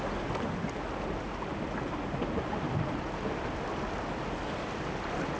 南濱公園, Hualien City - sound of the waves
sound of the waves
Zoom H2n MS+XY